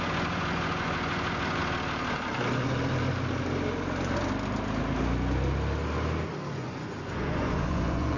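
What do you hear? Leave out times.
Fiatagri F130 tractor's six-cylinder diesel engine running loud through a straight pipe.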